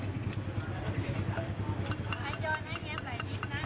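Street-stall voices talking over a steady low engine hum, with scattered light clicks and taps.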